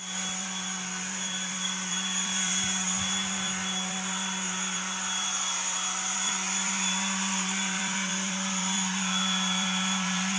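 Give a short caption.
Hand-held electric power sander with a round sanding disc running at a steady speed against the go-kart's metal frame tubing, a constant motor whine.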